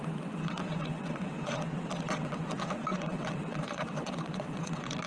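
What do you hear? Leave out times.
Scattered light clicks and ticks at an irregular pace over a steady low hum and a thin steady high tone.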